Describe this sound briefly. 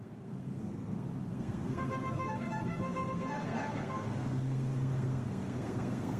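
Lamborghini engine idling and revved again and again in short blips, each one rising and falling in pitch.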